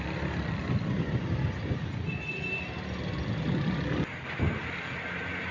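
Wind buffeting the microphone over a steady low engine and road rumble from riding in open air through traffic.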